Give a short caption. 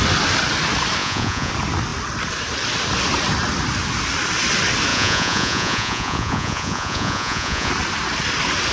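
Small waves breaking and washing up the sand at the shoreline.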